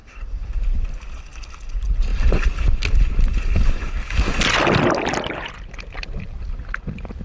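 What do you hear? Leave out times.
A dog wading and swimming in a river, its legs splashing and sloshing the water, heard through a camera strapped to its back, with a constant low rumble of wind and movement on the microphone and scattered knocks.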